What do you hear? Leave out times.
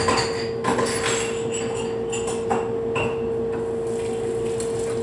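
Kitchenware and utensils knocking and clattering now and then as they are handled and set down on a countertop, over a steady hum.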